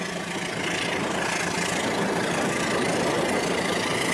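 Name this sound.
toy train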